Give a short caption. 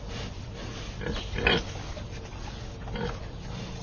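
Wild boar foraging on the ground: a scattering of short grunts and rooting noises.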